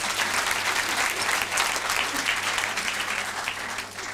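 Audience applauding: many hands clapping densely, dropping away sharply near the end.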